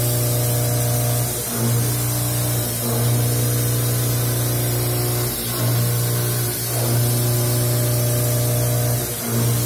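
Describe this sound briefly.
5-axis gantry machining center milling a metal block in a heavy cut.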